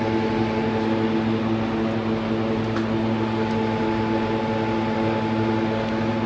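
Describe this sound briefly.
Steady machine hum holding several pitches at once.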